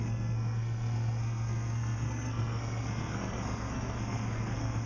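1979 Chevrolet C10's carbureted V8 idling steadily, heard close up from the open engine bay.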